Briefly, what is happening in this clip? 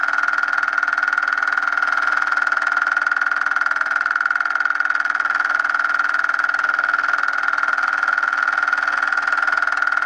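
A steady mechanical whir with a high, unchanging whine and hiss, with no change or separate events.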